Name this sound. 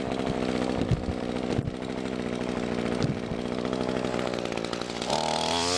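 string trimmer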